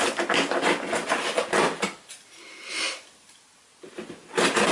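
A cardboard box being opened by hand: rustling, scraping and light knocks of cardboard and paper, with a short pause about three and a half seconds in before the handling starts again.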